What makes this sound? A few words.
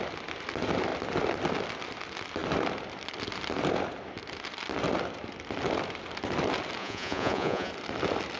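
fireworks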